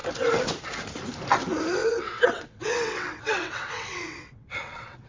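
A person gasping hard for breath again and again, with short breathy cries between the gasps. Two sharp clicks sound about one and a half and two and a half seconds in, and the gasping trails off near the end.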